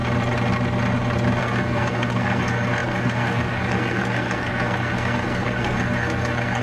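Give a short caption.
Metal lathe running steadily in back gear, taking a light cut on a part held on a faceplate: a constant low hum with a higher whine over it.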